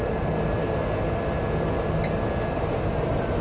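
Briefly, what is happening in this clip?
Cessna Caravan seaplane's Pratt & Whitney PT6A turboprop engine and propeller running steadily at low power while taxiing on the water, heard inside the cockpit as a constant drone with a high steady whine.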